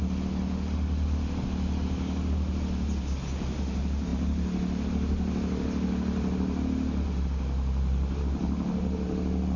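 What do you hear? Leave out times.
A ferry's diesel engine running steadily at cruising speed, a loud low hum with a deeper drone under it, heard on board along with the wash of the water.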